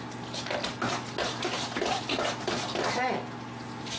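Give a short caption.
A spoon stirring a thick, wet filling in a glass mixing bowl: irregular squelching and scraping.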